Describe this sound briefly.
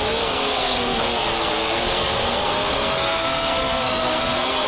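QAV250 racing quadcopter's brushless motors and propellers whining, heard from a camera on the craft itself.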